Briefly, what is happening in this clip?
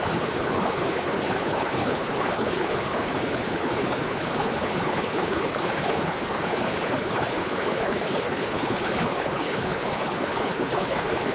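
Small creek tumbling over rocks in a short cascade: a steady rush of running water.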